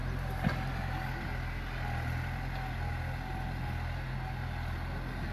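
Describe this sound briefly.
Tractor's diesel engine running steadily as the tractor pushes and spreads crushed gravel with its front blade.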